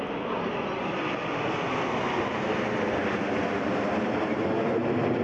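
A formation of Hawk turbofan jet trainers flying over: a loud, steady jet roar that grows gradually louder.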